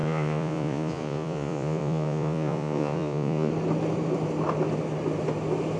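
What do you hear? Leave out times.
Diesel engine of a Komatsu PC360 tracked excavator running steadily at one constant pitch under working load as it pulls apart the building, with a few faint knocks of falling debris.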